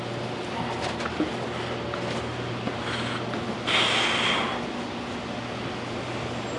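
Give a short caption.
Steady low mechanical hum of a building's air-conditioning system.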